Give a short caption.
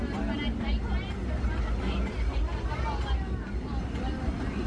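Steady low rumble of a narrow-gauge steam train's passenger car running along the track.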